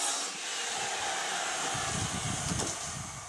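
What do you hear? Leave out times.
Corded circular saw, set to a very shallow depth, cutting along the edge of a thin plywood wall panel: the motor runs steadily while the blade cuts.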